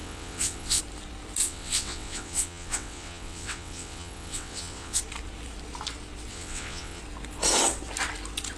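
Shell of a large raw red prawn crackling and tearing as gloved fingers peel it, a scattered string of small sharp clicks. About seven and a half seconds in comes a louder bite into the raw prawn.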